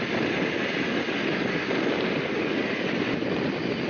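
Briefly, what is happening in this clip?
Military jet engines running: a steady, rushing noise with no distinct tone.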